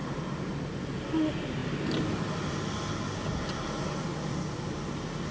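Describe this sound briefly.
Steady low rumble of a motor vehicle running.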